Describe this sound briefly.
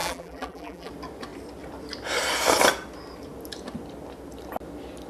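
Close-miked eating of short rib soup and radish kimchi: chewing.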